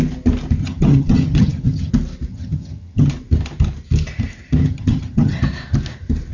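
Oiled palms patting and pressing paratha dough flat against a countertop to stretch it by hand: a quick run of soft slaps, about four a second, with a short break about two and a half seconds in.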